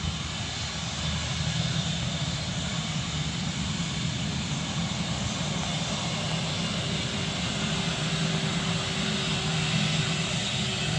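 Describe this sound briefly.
Airbus A320-232's IAE V2500 jet engines running at low thrust as the airliner rolls out after landing and taxis: a steady rumble with a faint whine, growing slowly louder as it comes nearer.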